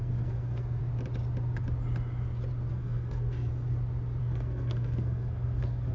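Plastic air filter housing and new panel air filter being handled and fitted, with scattered light clicks and knocks of plastic, over a steady low hum.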